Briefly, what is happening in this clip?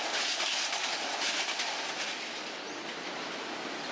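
Metro-North electric commuter train passing on the elevated Park Avenue line.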